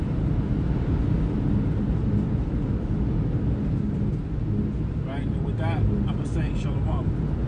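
Steady low rumbling background noise, with a few brief higher-pitched chirps between about four and a half and seven seconds in.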